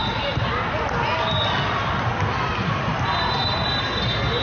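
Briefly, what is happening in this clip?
A basketball being dribbled and bounced on a hardwood court during play, a run of sharp knocks echoing in a large hall. Short high squeaks of sneakers on the floor come now and then, over the chatter of spectators.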